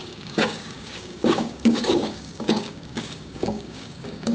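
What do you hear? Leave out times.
Wooden spatula scraping and stirring through a thick gravy in a nonstick frying pan, irregular scrapes and knocks against the pan, over the steady sizzle of the gravy frying.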